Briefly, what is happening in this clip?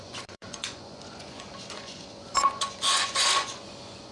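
Metal clinks and knocks as a drill, an oil pump and its welded aluminium drive jig are handled and set into a plastic bucket.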